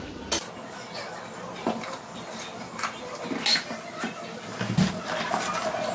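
Spoon and spatula clinking and tapping against a cooking pan and bowl while cornflour is spooned into a potato-and-noodle mixture: a few scattered sharp clinks, the loudest a little past the middle.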